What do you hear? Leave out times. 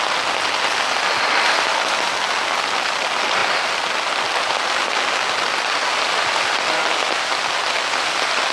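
Heavy downpour: a steady, dense patter of rain falling.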